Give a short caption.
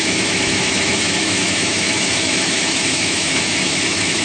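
Log band sawmill running steadily, its motor and saw making an even mechanical drone.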